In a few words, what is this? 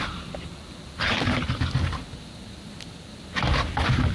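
dog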